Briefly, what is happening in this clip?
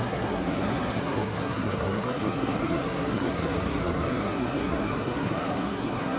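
Steady rushing noise of surf and wind at the shore, with no distinct events.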